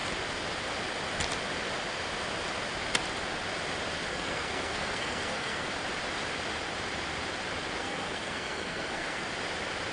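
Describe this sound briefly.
Steady even hiss of room noise.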